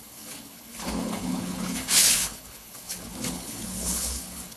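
Rustling and sliding of vinyl record sleeves being handled as a picture disc is taken out, with a brighter swish about two seconds in.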